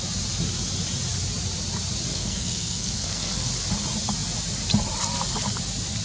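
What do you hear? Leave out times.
Steady outdoor background of hiss and low rumble.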